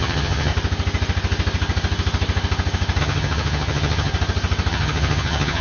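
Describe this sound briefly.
Sawmill band saw running steadily with a constant low hum while it rips a mango log fed through on the carriage.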